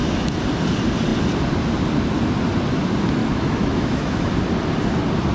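Steady rush of a river running high after heavy rain, white water pouring over rocks in an even, unbroken noise.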